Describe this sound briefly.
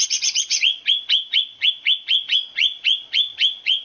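Lesser green leafbird (cucak ijo mini) singing.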